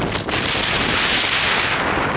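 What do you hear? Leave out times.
Wind rushing over the camera microphone as a tandem skydiver descends under the parachute canopy.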